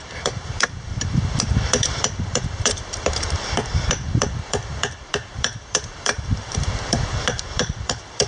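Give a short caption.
Hatchet chopping a cedar plank held upright on a wooden stump, hewing off pieces.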